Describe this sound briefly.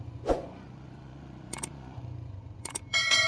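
A steady low hum with a few sharp clicks.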